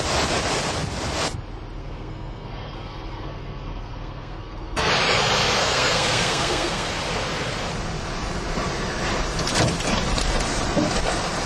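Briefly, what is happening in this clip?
Hurricane-force wind blowing and buffeting the microphone as a loud, even rush of noise, with wind-driven rain.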